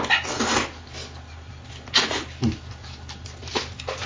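Close-up eating sounds: a person slurping and chewing cup rice noodles, in short irregular bursts with pauses between.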